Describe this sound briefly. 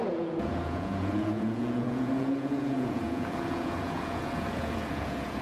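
Nissan GT-R R35 twin-turbo V6 engines accelerating away. One car's engine note rises as it pulls off.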